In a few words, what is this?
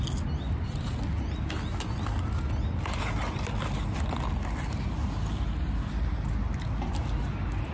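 ambience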